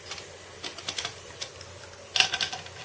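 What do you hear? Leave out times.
Small screws being driven by hand into a metal drive adapter plate with a precision screwdriver: scattered light metallic clicks and ticks of the screwdriver bit and screws on the metal.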